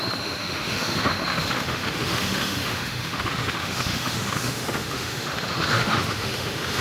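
Motorcycle riding on a road: the engine runs steadily under wind and road noise on a phone's microphone. A thin, high, steady tone sounds for a second or two near the start.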